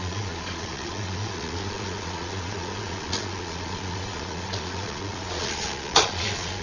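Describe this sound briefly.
Chinese ladle scraping and clanking against a wok as chilli-coated vegetables stir-fry with a sizzle, a few sharp clanks standing out, over a steady low hum.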